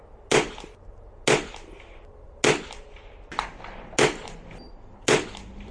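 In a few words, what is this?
rifle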